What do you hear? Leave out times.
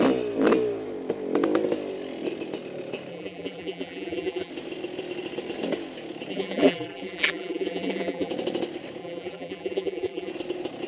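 Mountain bike rattling and clattering down a rocky singletrack trail, heard from a camera mounted on the bike or rider, with a steady buzzing drone.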